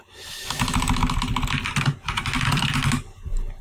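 Typing on a computer keyboard: a quick, dense run of keystrokes starting a little before a second in and lasting about two and a half seconds.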